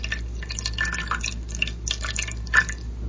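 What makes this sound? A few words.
pouring liquid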